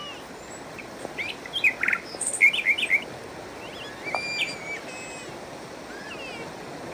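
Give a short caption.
Small songbirds chirping and trilling, several short calls overlapping, over a steady outdoor background hiss.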